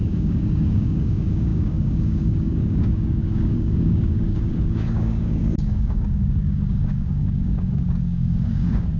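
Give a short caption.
Motor scooter engine running at road speed, mixed with wind buffeting on the camera microphone.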